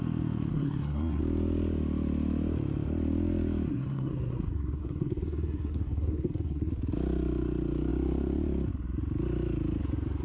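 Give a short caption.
Dirt bike engine running hard while the bike is ridden over a rough trail. Its pitch rises and falls with the throttle, with several brief drops in revs that pick back up.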